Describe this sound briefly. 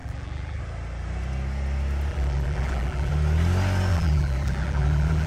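Can-Am Outlander 6x6 ATV on rubber tracks crawling slowly over rough, uneven ground, its engine running at low speed with the revs rising and falling.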